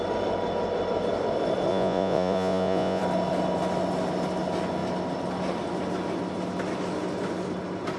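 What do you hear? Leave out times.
Freight train of covered grain hopper cars rolling past at close range.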